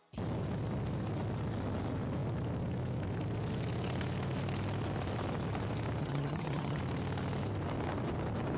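Motorcycle engine running steadily under a dense rush of wind noise, after a split-second dropout at the very start.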